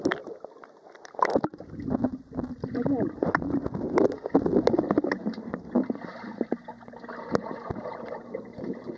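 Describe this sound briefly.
Muffled underwater splashing and bubbling from swimmers moving through a swimming pool, heard through a waterproof camera's housing, swelling and fading in surges.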